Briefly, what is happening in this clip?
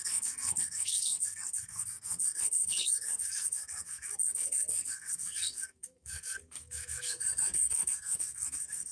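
Quick back-and-forth scraping of an abrasive on the tip of a 2.5 mm stainless steel wire as it is hand-sharpened into an eel hook point.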